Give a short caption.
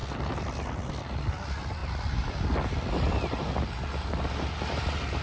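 Tractor engine running steadily under load while pulling a disc harrow through dry, cloddy soil, with the noise of the discs working the ground.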